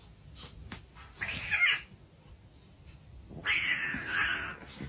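Domestic cat meowing in two short cries: one about one and a half seconds in that rises and falls, and a longer one near the four-second mark.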